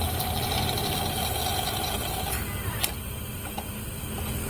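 Panasonic inverter air conditioner running with a steady mechanical hum while compressor oil is drawn into it through the suction line. About two and a half seconds in, a steady mid-pitched tone drops out, a sharp click follows, and the rest is quieter.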